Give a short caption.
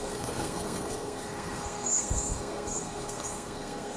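Tropical forest background.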